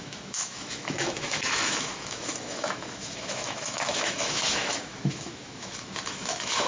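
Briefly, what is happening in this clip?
Scattered plastic clicks, taps and rustling from BCW Snap-it comic display panels and their small plastic snaps being handled and pressed together on a tabletop, a few clicks louder than the rest.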